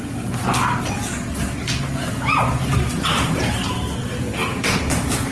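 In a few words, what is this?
children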